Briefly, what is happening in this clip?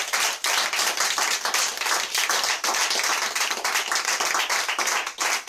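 A small audience clapping steadily.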